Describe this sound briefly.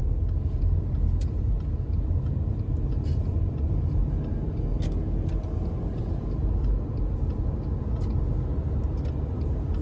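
Car heard from inside the cabin: quiet idling at a red light.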